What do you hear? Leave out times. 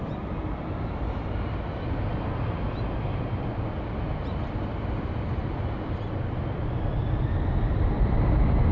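A Boeing 767-200's twin Pratt & Whitney JT9D turbofans spool up to takeoff thrust.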